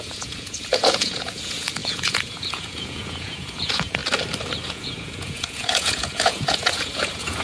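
A nylon cast net being gathered and sorted by hand on a plastic sheet: scattered light clicks and rustles, with two sharper taps about one and two and a half seconds in.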